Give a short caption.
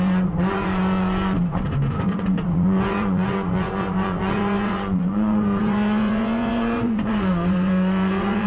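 Peugeot 106 group N rally car's 1.6-litre four-cylinder engine heard from inside the cabin, running hard at high revs.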